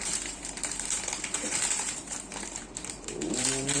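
Foil Lego minifigure blind bag crinkling in the hands as it is pulled open, in a run of small crackles. A short hummed voice tone comes in near the end.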